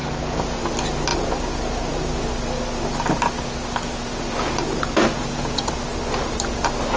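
Light clicks of multimeter probe tips touching solder joints on a circuit board, scattered and faint, with one sharper tap about five seconds in, over near-silent room tone with a faint low hum.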